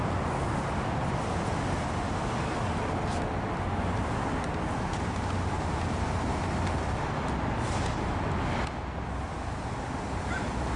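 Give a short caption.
Steady road traffic noise from a street.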